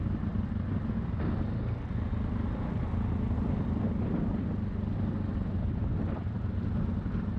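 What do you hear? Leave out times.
Dirt bike engine running at riding speed.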